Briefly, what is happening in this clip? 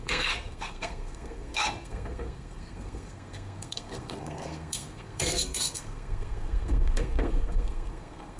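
Metal spoon and fork clinking and scraping against ceramic bowls at irregular intervals as someone eats soup and rice.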